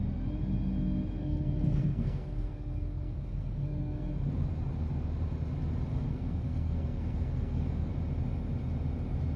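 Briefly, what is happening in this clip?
A car driving steadily along a road, with a continuous low rumble of tyres and engine.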